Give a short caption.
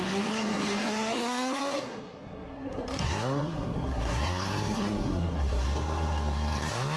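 Off-road competition truck's engine revving hard and dropping back again and again.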